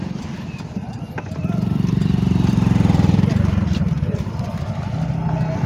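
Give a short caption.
A motorcycle engine running steadily, swelling louder a couple of times, with indistinct voices.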